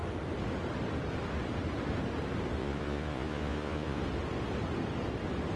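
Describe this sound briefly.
White water rushing and splashing over a low concrete weir.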